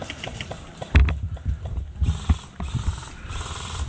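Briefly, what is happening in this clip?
Airsoft electric gun (AEG) firing on full auto.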